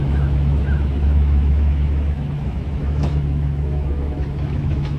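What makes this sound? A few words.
engine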